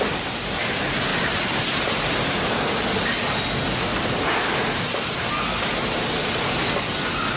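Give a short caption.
Steady machinery noise of a citrus packing line and its C-Pack net bagging and welding machine running.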